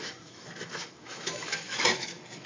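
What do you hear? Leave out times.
Crown Victoria fuel pump assembly being worked out from above the fuel tank, scraping and rubbing against the tank and underbody with several sharp knocks.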